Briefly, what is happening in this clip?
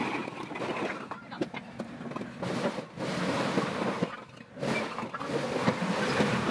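Tractor engine running steadily.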